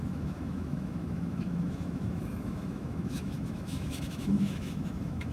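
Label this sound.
paintbrush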